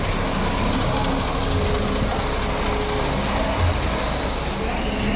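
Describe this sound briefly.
Large coach diesel engines running close by, a steady rumble, with passing road traffic.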